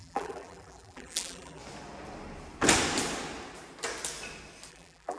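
Footsteps and a door being shut in an empty tiled room: five or so knocks and thuds that echo, the loudest about two and a half seconds in.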